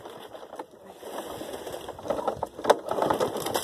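Knocks and rattles of a 2007 Snapper self-propelled walk-behind mower being handled and tipped back on its rear wheels, with its engine not running. The sharpest knock comes about three seconds in.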